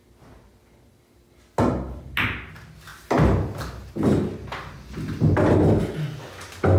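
Pool balls on a coin-operated bar table: two sharp clacks about two seconds in, then a run of heavier thuds with a low rumble as the pocketed ball drops and rolls through the table's enclosed ball-return channel.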